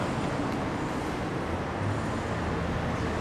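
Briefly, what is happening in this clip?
City street traffic noise.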